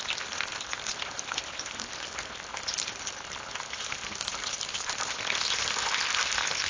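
Crumb-coated fish fillets frying in hot oil in a pan: a steady sizzle thick with small crackling pops. It grows a little louder near the end.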